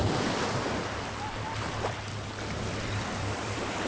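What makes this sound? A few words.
waves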